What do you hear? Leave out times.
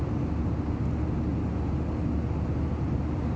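Airliner cabin noise in flight: the steady low drone of the engines and rushing air, unchanging throughout.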